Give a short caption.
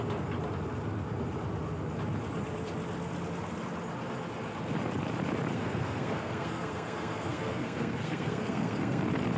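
Công nông farm truck's engine running steadily.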